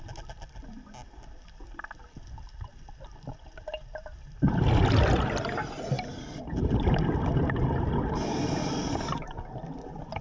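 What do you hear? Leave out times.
Scuba diver breathing through an Atomic regulator underwater.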